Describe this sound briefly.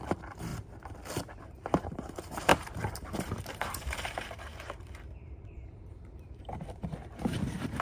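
Scraping and rubbing handling noise.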